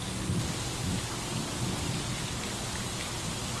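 A steady hiss of background noise with a few faint, indistinct low sounds in it. A man's voice begins right at the end.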